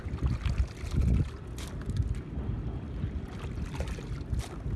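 Water sloshing and splashing as chopped vegetable pieces are scooped by hand out of a large steel pot of water, with wind rumbling on the microphone.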